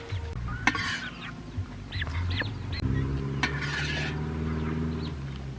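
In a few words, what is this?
poultry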